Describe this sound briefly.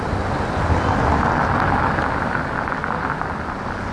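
Street traffic: car engines running and passing with steady road noise.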